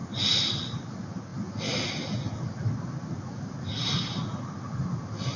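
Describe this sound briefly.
A woman breathing slowly in and out.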